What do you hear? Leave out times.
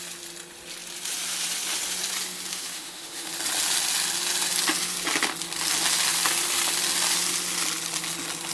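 Vacuum cleaner running with a steady motor hum while sucking up crunchy debris.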